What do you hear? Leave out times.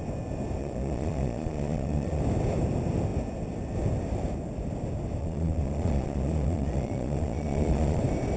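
Loud wind noise on the camera microphone from the airflow of a paraglider in flight, rising and easing unevenly.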